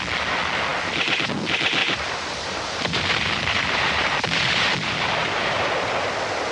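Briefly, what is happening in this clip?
Battle noise of gunfire and artillery explosions, sharp reports coming one on another.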